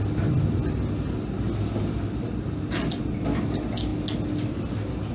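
Toshiba traction lift car travelling in its shaft, heard from inside the car: a steady low rumble with a faint hum, and a few sharp clicks a little past halfway.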